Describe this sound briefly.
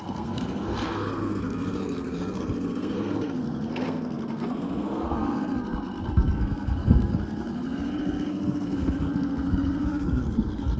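Electric motor and gear drive of a radio-controlled scale crawler truck whining, its pitch rising and falling with the throttle as it crawls over rocks.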